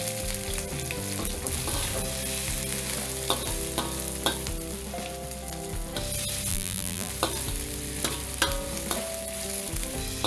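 Pounded garlic, ginger, shallot and chilli paste with lemongrass sizzling in hot oil in a metal wok while a metal ladle stirs it, scraping the pan and clinking sharply against it a few times. The aromatics are being sautéed until golden and fragrant.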